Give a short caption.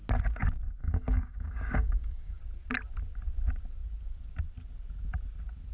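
Water splashing and sloshing at the side of a small boat, with many irregular knocks against the hull and a steady deep rumble, as a large pike is released into the lake.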